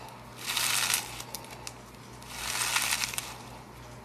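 Crunchy lava rock slime with a clear base squished by hand in its tub, crackling and popping. It comes in two rounds of about a second each, the first soon after the start and the second past the halfway mark.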